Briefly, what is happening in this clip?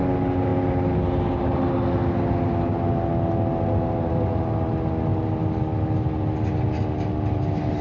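GCS Model 3 outdoor warning siren winding down after its steady alert: its chord of tones slides slowly lower and fades as the rotor coasts down. A steady low rumble runs underneath.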